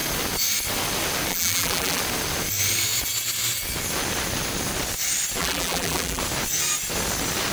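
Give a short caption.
Handheld electric angle grinders grinding white stone, running steadily with a high whine over a harsh gritty hiss.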